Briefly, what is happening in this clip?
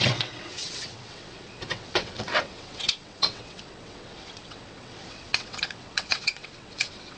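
Irregular light clicks and taps of plastic and metal turntable parts being handled and turned over by hand.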